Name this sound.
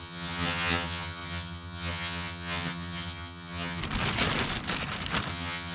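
plastic bag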